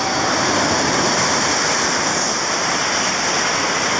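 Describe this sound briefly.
Tohoku Shinkansen bullet train passing through the station at full speed without stopping.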